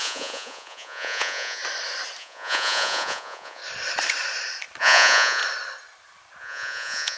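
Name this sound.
breathing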